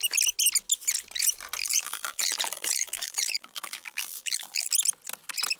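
A plywood bed panel being handled and slid across a metal bed-frame beam: a rapid, irregular run of short squeaks, scrapes and small knocks of wood on metal.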